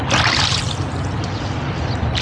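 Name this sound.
oars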